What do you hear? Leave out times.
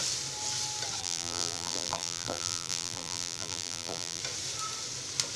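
Chopped onion and green chillies sizzling in hot oil in a nonstick frying pan, stirred with a plastic spatula that scrapes the pan and gives a few sharp taps against it.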